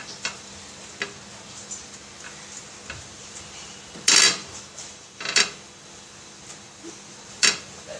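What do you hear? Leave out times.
Steel spatula clinking and scraping against an iron tawa while a sandwich is pressed and shifted on it, in a few scattered clinks.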